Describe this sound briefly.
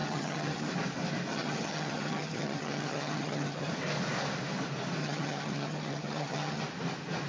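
Steam locomotive giving two whistle blasts over a loud hiss of steam.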